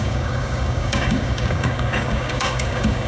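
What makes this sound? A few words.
tongs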